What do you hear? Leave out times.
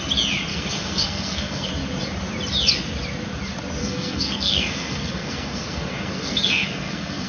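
Birds calling.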